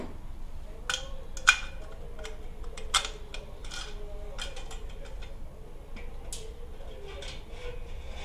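Irregular metallic clinks and knocks of tools and exhaust hardware as the stock muffler is worked off a Harley-Davidson Dyna, the sharpest about one and a half seconds in.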